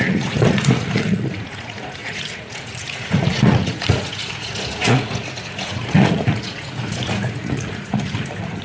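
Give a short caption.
Tap water running steadily onto sliced taro root in a plastic colander in a steel sink, as hands rub and turn the pieces to wash them, with several short knocks and clatters along the way.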